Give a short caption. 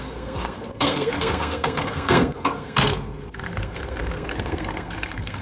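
Metal baking tray clattering as frozen cheese breads go onto it and it is put in the oven.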